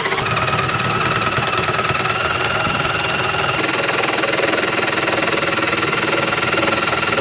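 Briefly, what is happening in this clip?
Corded electric jigsaw sawing through a thick wooden slab, its motor running with a steady whine.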